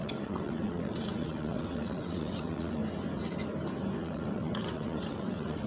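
Small spoon scraping and clicking against the inside of a plastic cup of oatmeal: short, irregular clicks over a steady low hum.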